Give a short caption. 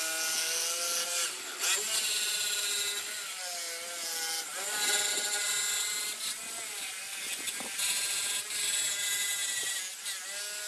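Electric jigsaw cutting a curve through glued pallet-wood slats: the blade rasps steadily while the motor's whine wavers up and down in pitch as the load on the blade changes.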